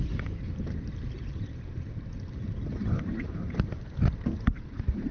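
Steady low rumble of wind and water around a small open fishing boat, with a few sharp knocks about four seconds in.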